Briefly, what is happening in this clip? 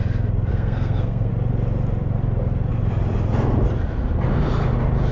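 Motorcycle engine running steadily on the move, with a rushing noise of wind over the microphone.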